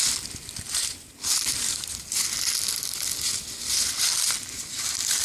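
Footsteps crunching and rustling through dry fallen leaves and twigs, in an uneven series of steps.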